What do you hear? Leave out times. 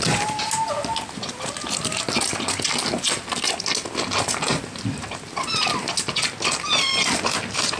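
Young lamb sucking milk from a plastic baby bottle: a run of quick, irregular sucking and smacking clicks.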